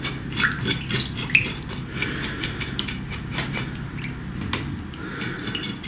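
Knife scraping the scales off a small sharpbelly fish: quick rasping strokes, about five a second, easing off in the middle and picking up again near the end.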